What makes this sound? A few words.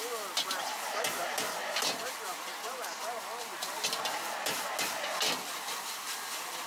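wok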